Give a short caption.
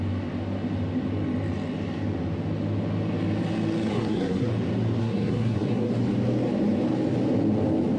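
Hägglunds BvS 10 tracked articulated vehicle driving.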